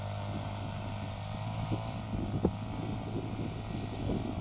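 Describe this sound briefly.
Quad bike (ATV) engine running at a steady pitch as the machine drives away across snow, growing fainter with distance.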